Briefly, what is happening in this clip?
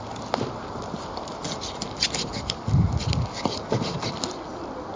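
Kitchen knife cutting through a whole carp's scales and backbone behind the head on a wooden cutting board. It makes a run of crunching clicks and cracks.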